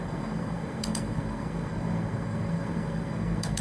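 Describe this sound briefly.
A few faint, sharp clicks from operating a laptop, some in quick pairs like double-clicks, over a low steady hum in near silence.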